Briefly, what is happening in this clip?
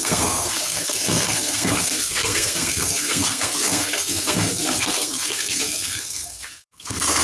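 Wooden spatula stirring and scraping thick Mysore pak batter of gram flour, sugar, oil and ghee in a pan on the stove, the hot mixture bubbling and sizzling as it froths.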